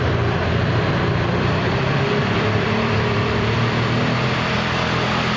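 Multi-turbocharged, methanol-burning Light Super Stock pulling tractor engine idling steadily at the starting line, hooked to the sled.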